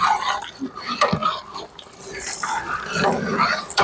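A long metal ladle stirring and scraping through a large pot of mutton qorma, with a couple of sharp knocks against the pot.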